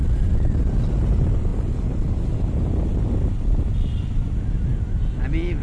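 Wind buffeting a phone microphone on a moving motorbike, over the bike's running engine and tyre noise: a loud, steady, deep rumble with no distinct events.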